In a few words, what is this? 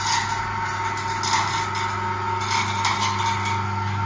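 electric hoist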